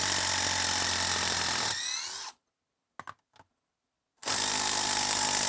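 Craftsman 20V brushless impact driver hammering steadily with its motor whine as it backs a long timber screw out of a log. It stops about two seconds in, a couple of light clicks follow, and it starts hammering again about two seconds later on the next screw.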